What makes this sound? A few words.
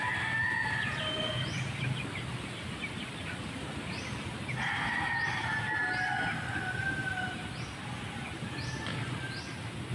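rooster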